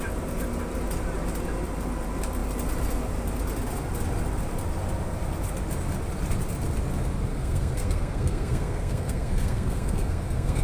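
Cabin noise inside a moving trolleybus: a steady low road rumble with frequent light rattles and clicks.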